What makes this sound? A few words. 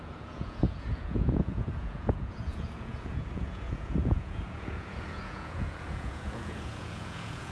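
engine hum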